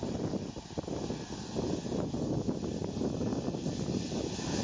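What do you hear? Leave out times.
Boeing 757-224's twin jet engines running at taxi power as the airliner turns onto the runway.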